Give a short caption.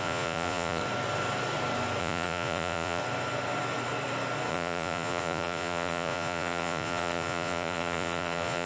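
Vertical milling machine running steadily.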